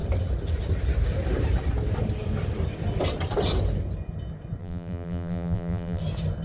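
Freight boxcars rolling slowly on the rails with a low rumble, then a short loud burst of noise about three seconds in as the cars come to a stop. After that a steady low hum remains.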